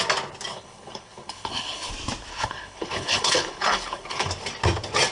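Irregular clicks, clinks and light scraping of a screwdriver prising a fridge freezer's defrost heater element off its clips on the evaporator coils, with a sharper knock about four and a half seconds in.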